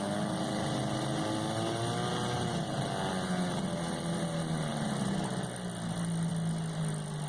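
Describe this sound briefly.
Mercury 4 hp outboard motor running in a water test barrel.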